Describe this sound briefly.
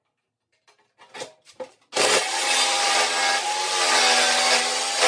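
Electric jigsaw cutting through the sheet-steel wall of an ammo can in two runs.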